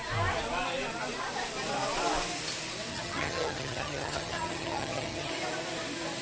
Socorro, Santander, Plaza de Mercado
frutas, verduras, jugos